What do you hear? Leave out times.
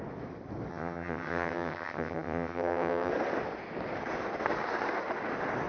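Wind rushing over a helmet-mounted camera's microphone while skiing downhill, mixed with skis scraping and sliding on packed snow in surging turns.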